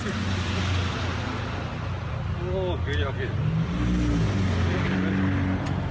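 Cars in slow street traffic, their engines running with a steady low hum, and voices calling out about three seconds in.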